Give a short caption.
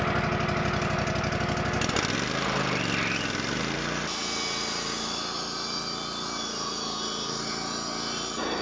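Wood-Mizer LT15 band sawmill running and sawing through a large timber, cutting an 8x12 beam. Its tone and pitch shift several times along the way.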